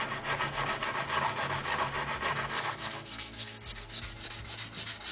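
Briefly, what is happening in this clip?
Abrasive rubbed rapidly back and forth on a rusty steel wrench, scouring off the rust.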